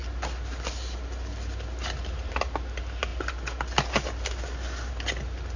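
Rustling and scattered light clicks of plastic banknotes and a cash binder's plastic zip pouches being handled, over a faint steady low hum.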